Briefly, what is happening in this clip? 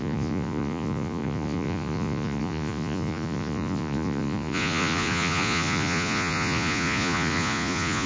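Chicken pieces deep-frying in hot oil.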